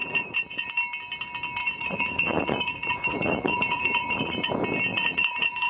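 A handheld cowbell clanking rapidly and without pause, many strikes a second, its ringing tone held throughout.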